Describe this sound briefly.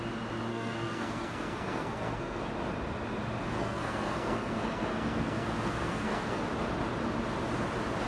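Alstom R160 New York subway train running through an underground station: steady, loud noise of the train on the rails.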